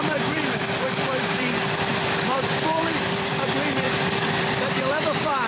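Helicopter turbine engines running steadily on the ground, with a constant hum and a thin high whine, all but drowning out a man talking.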